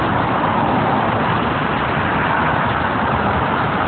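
Steady city street traffic noise, cars driving past on the road.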